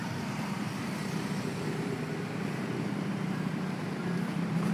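Road traffic at a level crossing: small motorcycle engines running and passing, a steady low engine hum.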